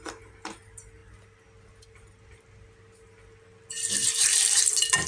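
Two light clicks, then about four seconds in a fresh cá chốt trâu catfish goes into hot oil in a frying pan and the oil starts sizzling loudly.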